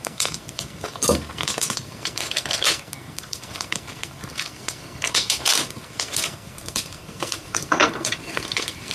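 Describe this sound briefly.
Plastic meat package crinkling as it is opened and ground moose meat is squeezed out of it into a stainless steel mixing bowl, with many small irregular clicks and knocks of handling.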